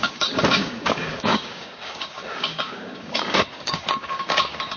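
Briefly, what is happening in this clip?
Irregular metallic clinks and knocks of a propane hose's brass fitting being handled and screwed onto the valve of a propane cylinder, hooking up a portable propane heater.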